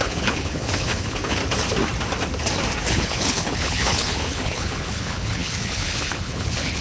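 Rain easing off after a downpour, falling on a greenhouse and the wet ground outside it: a steady hiss dotted with many small drop ticks.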